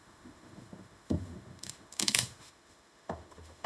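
Small plastic model-kit wall and window pieces being handled and set down on a tabletop: a handful of light clicks and taps, the loudest cluster about two seconds in.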